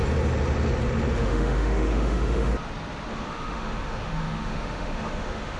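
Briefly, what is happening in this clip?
Diesel engine of a farm loader running, heard from inside its cab, with its note rising and holding several times as the hydraulics work the silage shear grab.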